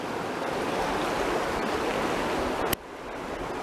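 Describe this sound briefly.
Fast, swollen river rushing steadily past the bank.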